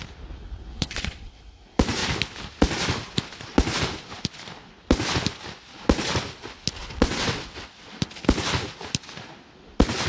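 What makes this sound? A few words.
firework cake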